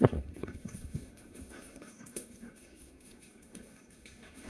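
German Shepherd lunging and snapping at a cat teaser wand: a few sharp knocks, the loudest about a quarter second in, then quiet, and a pair of thumps near the end.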